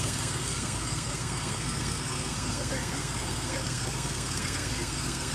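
Engine of construction machinery running steadily as a low hum, with faint distant voices over it.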